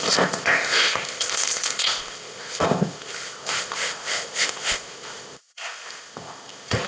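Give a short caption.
Clicks and knocks of metal tools and parts being handled while an old electric motor is taken apart.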